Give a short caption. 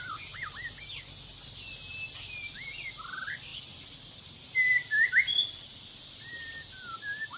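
White-rumped shama singing and calling.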